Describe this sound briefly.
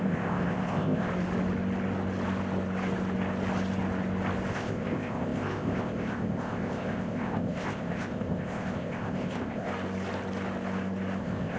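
A small boat's motor running at a steady pitch while under way, with water rushing past the hull and wind buffeting the microphone.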